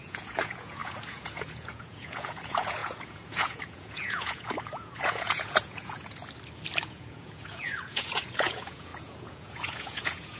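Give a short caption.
Bare feet walking through wet grass and mud.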